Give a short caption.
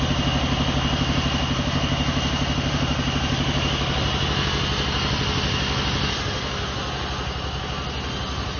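Band sawmill running while its blade rips lengthwise through a long teak beam.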